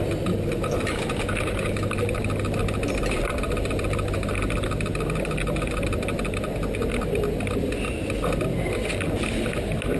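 Bicycle ride along a city street: a steady low rumble of tyres and wind on the microphone, with a few sharp clicks, one about three and a half seconds in and two more near the end.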